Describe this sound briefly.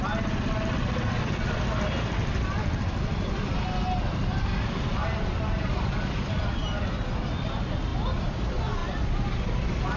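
Busy street-market ambience: many passers-by talking over a steady low rumble of motorcycle and tricycle engines.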